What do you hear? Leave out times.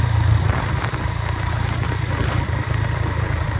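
Suzuki GS150 motorcycle's single-cylinder four-stroke engine running on the move as a steady low hum that swells louder a few times.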